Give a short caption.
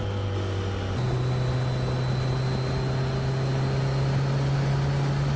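BMW K1100LT motorcycle's inline-four engine running steadily, its pitch creeping slowly upward.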